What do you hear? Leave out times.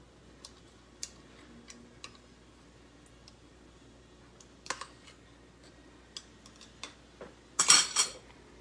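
A metal fork clicking lightly and irregularly against a glass jar of pickled ginger as slices are forked out.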